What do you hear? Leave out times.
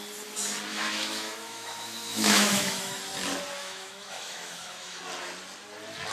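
KDS Chase 360 450-size electric RC helicopter flying 3D freestyle. Its rotor and motor whine rises and falls in pitch as the blades load up through the manoeuvres.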